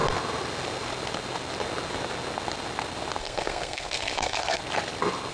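Hands gutting a plucked lesser Canada goose, pulling the entrails out of the body cavity: a scatter of short irregular clicks and rustles, with a sharp click just after the start and a busier stretch around four to five seconds in.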